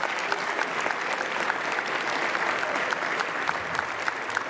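An audience applauding steadily in a hall, a dense patter of many hands clapping, greeting newly sworn-in officers.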